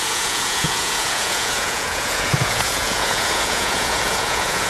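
Venison goulash meat and its juices sizzling loudly in a hot cast-iron Dutch oven on tomato paste being roasted, a steady hiss as the liquid flashes to steam. A couple of light knocks, about a second and two and a half seconds in, from the wooden spoon and bowl against the pot.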